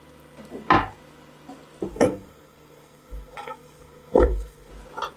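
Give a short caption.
Rusty metal parts of an antique balance scale being handled and set down on a wooden bench.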